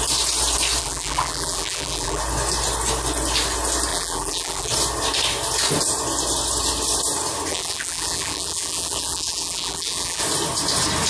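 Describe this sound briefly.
Water running and splashing steadily, with irregular crackles of spray.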